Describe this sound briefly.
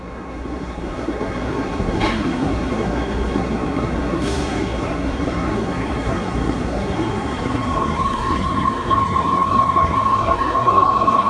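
Trains running through a station.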